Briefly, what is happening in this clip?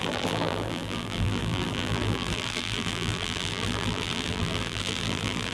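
Steam locomotive working hard.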